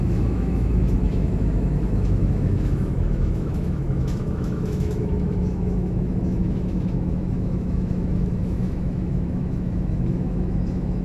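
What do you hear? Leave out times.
Scania DC9 five-cylinder diesel and driveline heard from inside the coach's cabin while driving: a steady low rumble with a ZF Ecomat automatic gearbox.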